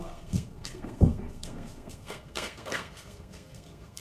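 A deck of tarot cards being shuffled by hand: a string of short, soft card strokes at an uneven pace.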